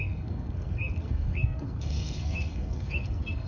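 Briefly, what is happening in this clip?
Small birds chirping, a long run of short high chirps repeating through the whole stretch, over a low steady rumble.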